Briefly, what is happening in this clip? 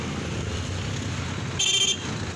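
Honda CB125 motorcycle's single-cylinder four-stroke engine running in city traffic, revving up and easing off a few times.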